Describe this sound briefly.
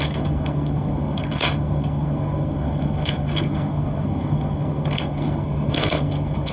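Scissors snipping off coralberry roots that grow out of the bottom of a plastic plant pot: a scattered series of sharp snips.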